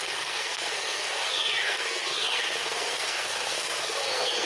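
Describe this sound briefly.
Steady forest background hiss, with a few short, high, downward-sweeping chirps.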